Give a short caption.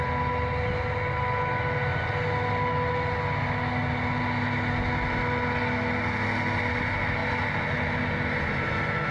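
Claas Jaguar 850 self-propelled forage harvester with an Orbis 600 maize header, chopping maize: a steady machine drone with several steady whining tones, and tractors running alongside.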